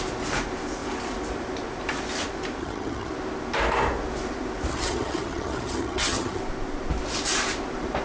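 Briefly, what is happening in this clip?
Metal caster wheels being handled and set down on an upturned steel rack frame: a series of clunks and knocks with some clatter, over a steady low hum.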